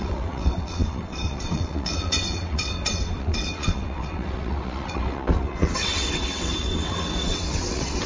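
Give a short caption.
Train carriages rolling slowly over jointed track, with a steady low rumble and irregular knocks and clacks from the wheels.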